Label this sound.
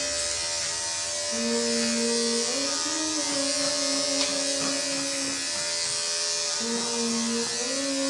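hair clippers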